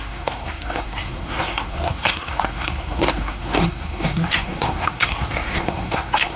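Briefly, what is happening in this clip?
Close-miked chewing and crunching of food, with many irregular sharp mouth clicks and smacks.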